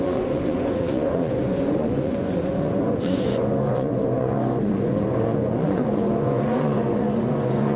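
Offshore racing powerboats running at speed in a pack, several engine drones at different pitches sounding together. A lower drone joins about two and a half seconds in.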